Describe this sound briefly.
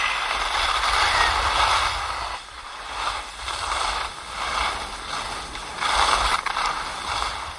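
Skis scraping and carving on hard-packed snow.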